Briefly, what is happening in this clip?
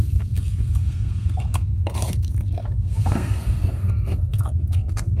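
Close-up chewing and biting of French toast sticks dipped in syrup, with many short mouth clicks scattered throughout, over a steady low hum.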